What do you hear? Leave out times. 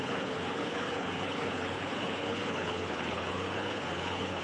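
A motor running steadily under heavy load at a near-constant, slightly wavering pitch.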